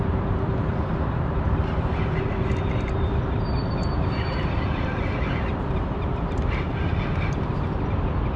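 Steady low rumbling noise, like wind buffeting the microphone, with a few faint higher calls about two to seven seconds in.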